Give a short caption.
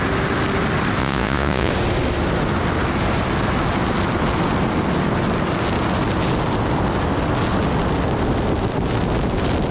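Kawasaki Ninja ZX-10R's inline-four engine cruising at steady highway speed under heavy wind rush on the microphone, the engine note drifting slowly up and down.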